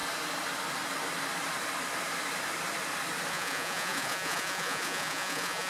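Steady hiss of background noise with a faint steady hum under it; it drops a little in level near the end.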